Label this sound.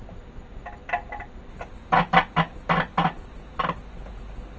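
radio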